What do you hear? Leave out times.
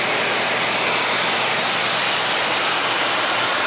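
Cabin noise of a single-engine high-wing light aircraft on landing approach: the piston engine and propeller drone steadily under a constant rush of airflow.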